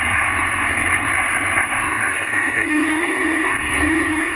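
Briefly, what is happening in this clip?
Diesel tractor engine running steadily under load while towing a pull-type scraper that is cutting and filling with dirt.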